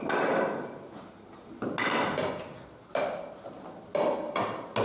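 Hammer striking a chisel into a wooden board, carving out a wooden trough: five sharp separate knocks about a second apart, each dying away briefly.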